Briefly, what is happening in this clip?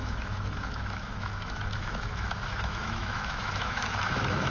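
Large crowd applauding: a dense patter of many hands clapping that swells steadily louder.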